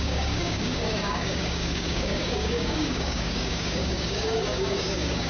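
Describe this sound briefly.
Hot air rework station blowing a steady hiss of hot air onto a phone board's USB-C charging connector, set to an airflow of 30 at 480 °C to melt the solder and free the connector. A low steady hum runs underneath.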